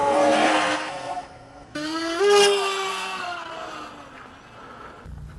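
Two quick passes of a radio-controlled model ultralight's motor and propeller. The second motor note swells and rises in pitch about two and a half seconds in, then falls away as it passes.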